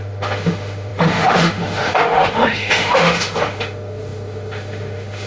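Kitchen cupboard being opened and things knocked and clattered inside it, a burst of several knocks over about two and a half seconds, over a steady low hum.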